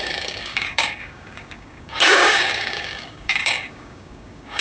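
Forceful breaths blown through the mouthpiece and tube of a three-ball incentive spirometer: three rushes of air, each fading over about a second. Between them the plastic balls give short sharp clicks in their chambers.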